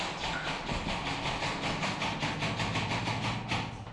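Tokyo Marui MK18 gas-blowback airsoft rifle firing a long full-auto burst, the shots coming in a fast, even rhythm. The burst stops just before four seconds in.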